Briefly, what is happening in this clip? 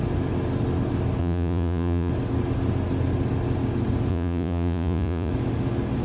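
Light aircraft's engine and propeller running steadily in level flight, heard from inside the cabin: an even, unchanging hum.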